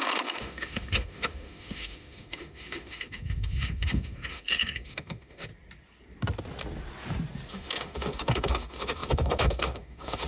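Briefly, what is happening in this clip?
Metal tools and car parts clinking and rattling during hands-on work on a car's rear brake and handbrake.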